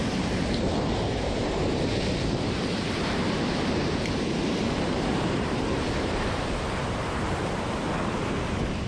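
Strong wind buffeting the action camera's microphone, mixed with heavy surf breaking on the rocks: a loud, steady noise.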